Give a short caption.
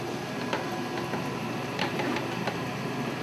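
Commercial kitchen ambience: a steady machine hum with scattered clinks and knocks of metal pans and utensils.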